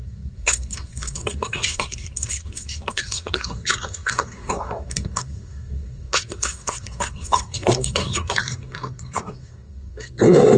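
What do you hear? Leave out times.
A dog lapping broth from a bowl.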